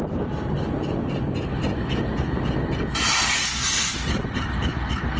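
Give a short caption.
A freight train rolling past behind a GE Dash 9-44CW diesel locomotive.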